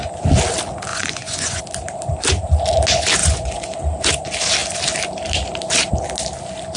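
Glossy slime being pressed and squeezed by hand, giving sticky crackles and irregular sharp pops of trapped air, with a faint steady hum underneath.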